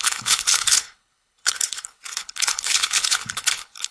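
Plastic 3x3 speedcube being turned quickly through an H perm: rapid clicking and clacking of the layers in two runs, with a short pause about a second in.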